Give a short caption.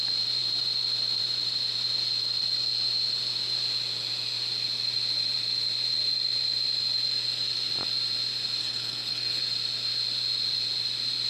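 Steady low hum and hiss with a constant high-pitched whine.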